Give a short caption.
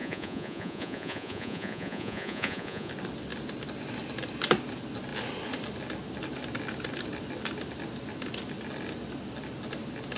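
Small screwdriver driving a tiny screw into an aileron control horn on a fibreglass wing: faint, irregular clicks and scrapes.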